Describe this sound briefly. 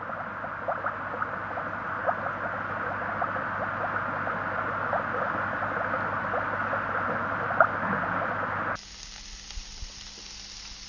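Meat sizzling and crackling on a tabletop hot plate for yakiniku.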